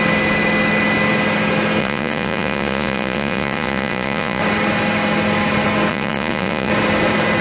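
Steady hiss with a constant low hum and faint thin whines, without a break: the engine and rotor noise of a news helicopter, heard from inside it.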